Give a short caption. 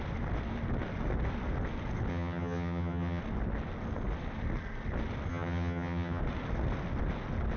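Engine of a radio-controlled Piper model plane running steadily in flight, heard from an onboard camera with heavy wind rushing over the microphone.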